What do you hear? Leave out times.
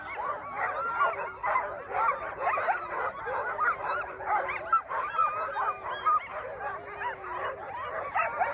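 A team of harnessed sled dogs making a constant, overlapping chorus of high yips, whines and barks with a few drawn-out whines mixed in. It is the excited clamour of sled dogs hooked to the gangline and eager to run.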